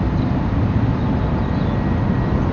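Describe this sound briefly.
Outdoor ambience: a steady low rumble of distant city traffic.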